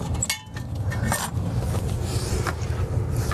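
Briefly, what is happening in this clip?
A steady low hum runs throughout, with scattered clicks and knocks from the toilet's parts being handled during reassembly.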